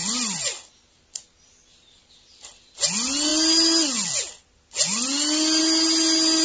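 Small brushed 12 V DC motor with a freshly rewound armature, run off a battery by touching its lead to the terminal: three runs at high speed, a brief wavering one at the start, then one of about a second and a half, then a longer one. Each spins up to a high steady whine with brush hiss, and the first two wind down in pitch as the contact is broken.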